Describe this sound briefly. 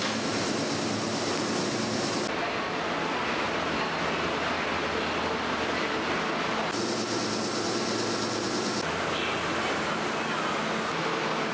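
Kintetsu limited express train running along a platform inside an underground station, a continuous rumble of wheels and motors that changes character several times.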